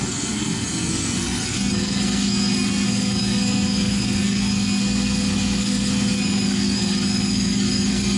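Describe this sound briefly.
Kitamura 4XT five-axis vertical machining center running with a steady hum.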